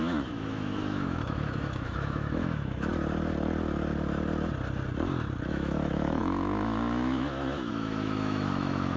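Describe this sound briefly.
Dirt bike engine being ridden hard on a trail.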